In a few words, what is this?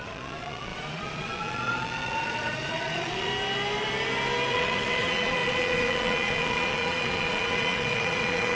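laser cutter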